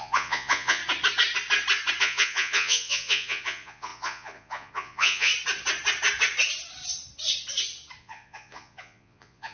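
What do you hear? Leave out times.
Baby macaque calling: one short call.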